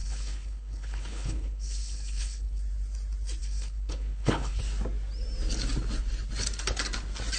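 Cloth rustling as hands handle a ribbon-tied bundle of muslin cloths and a cotton drawstring bag. There is a soft knock about four and a half seconds in, denser rustling after it, and a low steady hum underneath.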